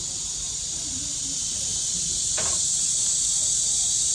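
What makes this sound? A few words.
cicadas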